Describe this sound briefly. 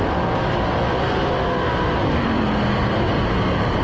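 A 410 sprint car's methanol-burning V8 at full race speed, heard from a camera mounted in the car.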